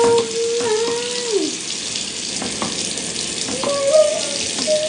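Water running from a tap into a bathroom sink, a steady hiss. A girl sings over it in a few long held notes.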